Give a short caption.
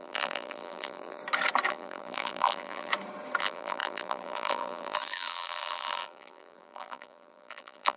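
Workshop handling sounds: many small clicks, taps and metallic clinks of tools and hardware being picked up and set down.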